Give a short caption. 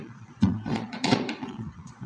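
Irregular clicks and knocks of a refrigerant charging hose's brass fitting being screwed by hand onto an air conditioner outdoor unit's service valve, with the hose and fittings jostled against the unit.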